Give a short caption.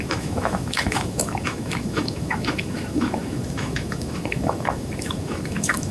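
Close-miked chewing of a mouthful of chocolate ice cream cake, with many small sharp crunches and moist mouth clicks scattered unevenly throughout.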